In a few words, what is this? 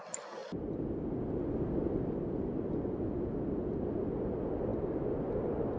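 wind noise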